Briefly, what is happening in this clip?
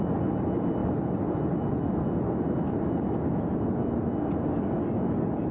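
Airliner cabin noise in flight: the steady roar of jet engines and rushing air heard from inside the passenger cabin, with a faint high steady whine.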